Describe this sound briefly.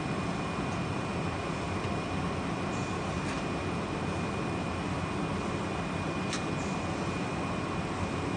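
Automatic rigid box making machine running.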